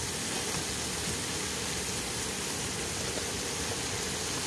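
Squash curry simmering in a pan on the stove: a steady, even sizzling hiss.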